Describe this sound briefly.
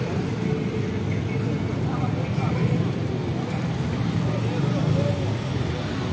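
Steady street traffic noise from cars and motorcycles running, with faint voices of people on the street mixed in.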